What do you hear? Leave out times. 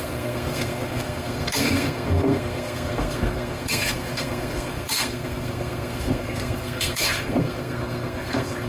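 Metal slotted turner knocking and scraping against a metal wok as vegetables are stir-fried.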